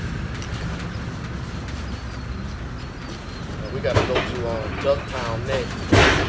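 A single loud metallic bang about two-thirds of the way in, from a loaded wire roll cage being moved off the truck's lift gate, with brief indistinct talk just before it and a steady low rumble underneath.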